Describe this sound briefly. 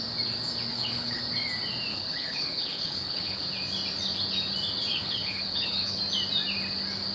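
Outdoor woodland ambience.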